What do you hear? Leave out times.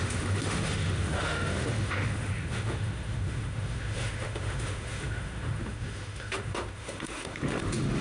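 Train running, heard from inside the carriage: a low rumble with scattered clicks and rattles from the wheels on the track.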